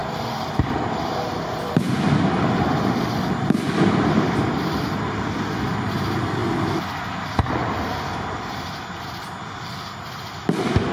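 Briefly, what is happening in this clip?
Aerial fireworks shells bursting: about a dozen sharp bangs at irregular intervals, with rumble and crackle in between.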